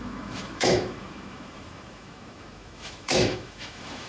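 Two steel-tip darts thud into a bristle dartboard, one under a second in and the next about two and a half seconds later, each hit sharp and short.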